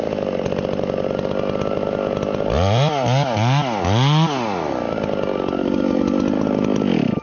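Modified two-stroke chainsaw running at high revs, blipped up and down four times about two and a half seconds in. It runs steadily again, then its pitch falls and the sound drops away near the end.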